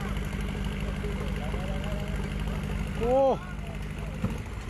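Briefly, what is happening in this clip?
John Deere 5050D tractor's three-cylinder diesel engine running steadily under load while the tractor is stuck in deep mud, its rear wheels dug in and churning.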